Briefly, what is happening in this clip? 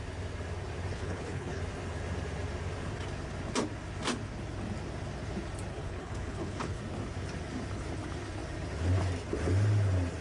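1967 Ford Fairlane GT's V8 engine being started.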